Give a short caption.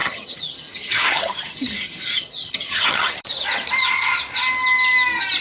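Small birds chirping constantly in quick high twitters.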